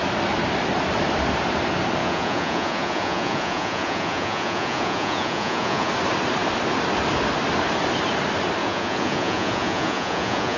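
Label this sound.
ocean waves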